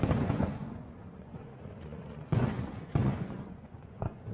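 Fireworks shells bursting: a quick cluster of bangs at the start, then two big booms about two and a half and three seconds in and a smaller one near the end, with a low rumble between them.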